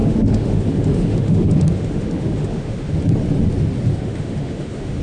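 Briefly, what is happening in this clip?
Thunderstorm.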